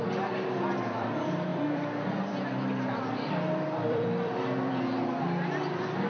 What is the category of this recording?
Soundscapes > Indoors